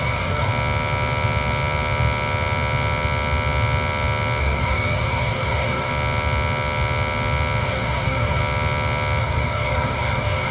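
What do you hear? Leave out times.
Steady running sound of a gas-fired hydronic boiler with its burner firing: a low, even rumble under a constant hum with several steady high tones, unchanging throughout.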